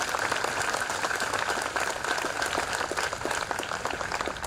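Audience applauding: the dense, steady clapping of many hands.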